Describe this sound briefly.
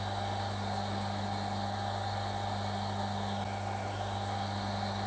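Steady low hum with a faint higher steady tone above it, unchanging throughout; dabbing solder paste onto the board makes no sound that stands out.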